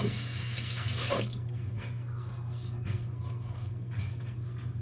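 Tap water running into a sink for about a second and a half, rinsing the safety razor, then shut off. After it come faint short scrapes of a double-edge safety razor's strokes across lathered stubble.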